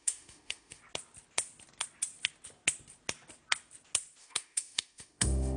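Finger snaps keeping a quick, steady beat, about four or five a second. About five seconds in, a double bass comes in loud under the snaps, starting the hymn accompaniment.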